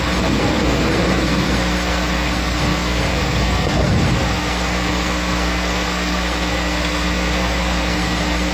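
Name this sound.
hum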